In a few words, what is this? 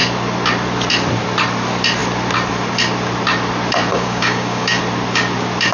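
clock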